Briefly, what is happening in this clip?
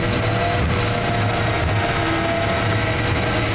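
Steady driving noise in a truck's cab in a highway tunnel: a continuous rumble with a whine that slowly falls in pitch.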